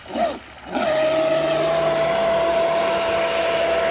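Traxxas Spartan RC speedboat's brushless motor, on 6S LiPo, running hard. Its high-pitched whine comes in about a second in and holds a steady pitch, over the hiss of the hull skimming the water.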